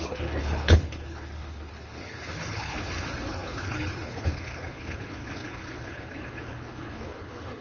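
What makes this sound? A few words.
car engine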